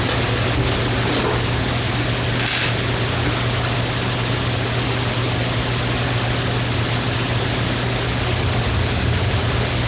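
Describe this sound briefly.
Steady hiss and low hum, with a few sharp plastic clicks scattered through and a brief rustle later on, as of Lego bricks being handled and snapped together.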